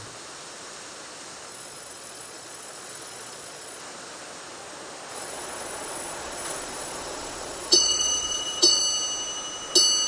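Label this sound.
bell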